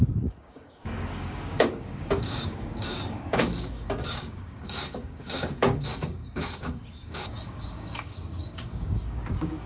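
Irregular metal clicks and knocks as a bolt-on steel bracket and its bolts are lined up and fitted to a van's rear door, over a low steady rumble.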